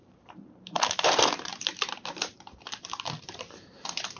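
Metallised anti-static bag crinkling and crackling as it is opened by hand, starting about a second in and loudest soon after, then lighter rustles near the end.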